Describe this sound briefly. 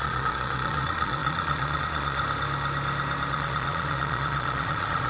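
Miniature model tractor running: a steady, fast engine chugging with a strong high whine over it that drifts slightly lower, as the tractor drives along.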